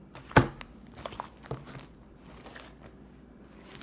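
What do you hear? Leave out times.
Slime being stretched, popped and pressed on a table: two sharp snapping pops, a couple of short squelches that fall in pitch as trapped air is squeezed out, and small sticky clicks and crackles between.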